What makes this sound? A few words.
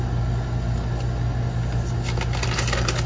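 paper wrapper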